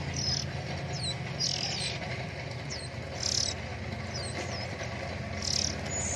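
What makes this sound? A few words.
bird chicks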